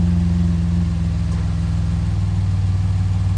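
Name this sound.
truck exhaust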